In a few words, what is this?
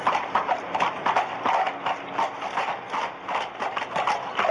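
horse hooves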